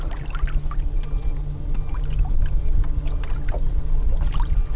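Minn Kota electric trolling motor running with a steady low hum while the boat moves over choppy water, with wind buffeting the microphone and small splashes of water against the hull.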